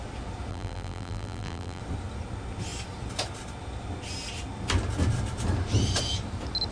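Diesel train creeping onto a rail ferry's deck, heard from inside the driver's cab: a steady low engine rumble with a few sharp clicks and clanks from the wheels over the ramp track. It grows louder for a moment about four and a half seconds in, with clunks and a brief high squeal.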